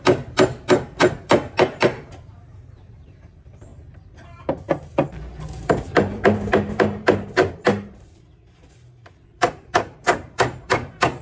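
Rapid, even blows of a hand tool, like hammering, about three a second, in three runs with short pauses between.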